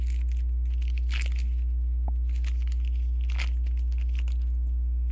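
A football trading-card pack wrapper being torn open and crinkled by hand in a few short crackly bursts, over a steady low electrical hum.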